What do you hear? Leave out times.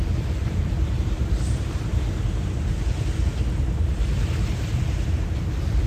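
Sea waves washing in under a steady low rumble.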